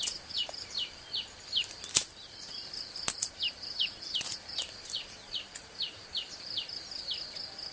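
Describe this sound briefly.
Insects humming steadily in dry forest.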